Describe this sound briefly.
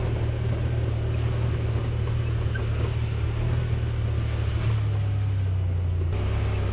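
Side-by-side UTV engine running steadily as the machine drives a rough trail.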